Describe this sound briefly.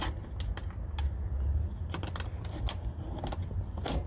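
Bent wire rattling and clicking against the door lock rod of an International ProStar semi truck as it is worked through a hole beside the door handle and flicked up to unlock the door. A run of small, irregular clicks.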